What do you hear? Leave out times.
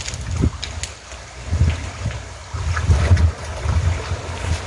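Small sea waves washing and lapping among beach stones and rocks.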